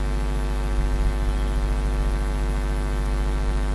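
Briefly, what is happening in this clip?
Steady electrical mains hum, a low buzz with a long ladder of even overtones, holding at one level throughout.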